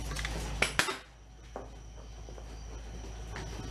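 Two sharp metallic clinks close together about a second in, then a few faint ticks and light handling noise.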